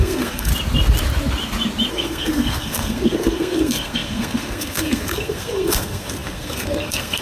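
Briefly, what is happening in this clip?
Spotted doves flapping their wings in a wire cage as a hand works inside it, with several sharp knocks on the cage.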